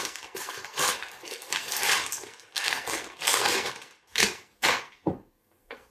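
Clear plastic packaging bag crinkling and rustling in a run of short rushes as a folded fabric blanket is pulled out of it and unfolded; the handling stops about five and a half seconds in.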